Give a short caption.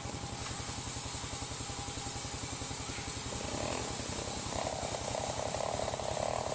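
Two-stroke chainsaw idling steadily.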